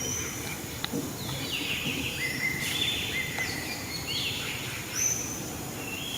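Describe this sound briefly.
Forest ambience with several birds calling: short whistled notes at a few different pitches, repeated throughout, with some quick trills, over a faint steady background hiss.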